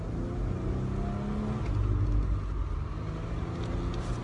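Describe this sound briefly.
Car engine and road noise heard from inside the moving car's cabin, with a steady low rumble and the engine note slowly rising and falling in pitch.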